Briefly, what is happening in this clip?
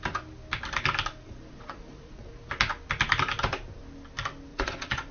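Computer keyboard typing: short runs of keystrokes with brief pauses between them as a terminal command is entered.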